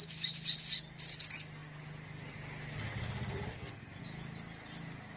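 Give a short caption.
A sunbird singing: repeated bursts of high, rapid twittering trills with short pauses between phrases.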